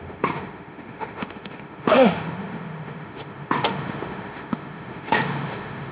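Tennis rally: a ball is struck back and forth by rackets and bounces on the court, making about seven sharp hits spaced a second or so apart. The loudest strikes come at the start, about two seconds in, and about five seconds in.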